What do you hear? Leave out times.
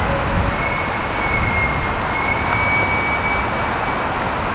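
Steady rumble of city street noise from traffic.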